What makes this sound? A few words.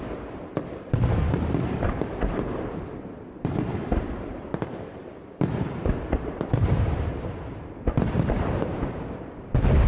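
fireworks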